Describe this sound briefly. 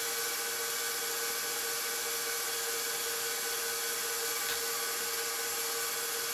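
Electric stand mixer with a wire whisk beating cake batter.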